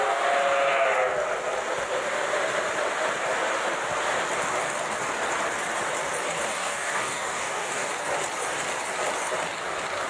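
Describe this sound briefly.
Lionel O-gauge model trains running on three-rail track with a steady rumble and wheel clatter.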